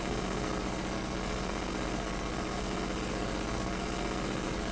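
A steady, unbroken buzz with a fast, even flutter that does not change at all.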